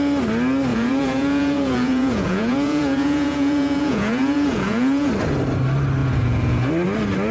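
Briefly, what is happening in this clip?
Polaris mountain snowmobile's two-stroke engine running hard through deep powder, held at high revs with the throttle eased off and reapplied over and over, so the pitch keeps dipping and climbing back.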